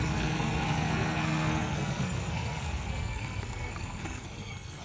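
A 125 kVA six-cylinder diesel generator set running steadily, heard through its soundproof enclosure with the door opened to the engine. The hum eases off and grows quieter over the last few seconds.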